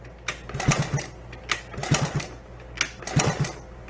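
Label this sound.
motorcycle engine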